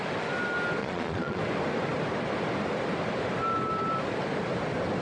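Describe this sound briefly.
Ocean surf breaking and washing ashore in a steady rushing wash, with wind rumbling on the microphone.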